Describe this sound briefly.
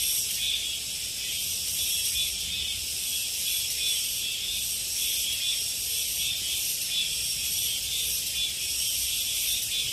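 Steady high-pitched chorus of summer insects in a forest, an unbroken shrill hiss that swells and ebbs slightly.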